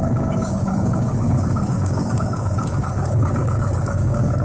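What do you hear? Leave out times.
PA-28's piston engine and propeller heard from inside the cockpit, running steadily as the aircraft rolls along the runway.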